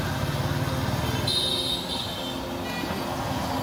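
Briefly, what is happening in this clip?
Street traffic running on, with short horn toots now and then, over the sizzle of fritters frying in a wok of hot oil.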